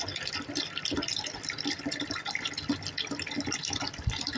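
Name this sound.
water tap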